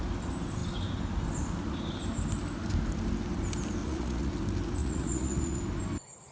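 Outdoor park ambience: a steady low rumble with a few faint high bird chirps. It cuts off abruptly to silence near the end.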